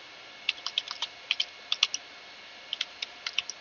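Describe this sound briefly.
Computer keyboard typing.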